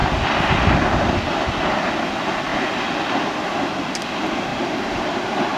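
Steady rushing roar of a tall waterfall plunging into a gorge, with gusts of wind buffeting the microphone in the first second or so.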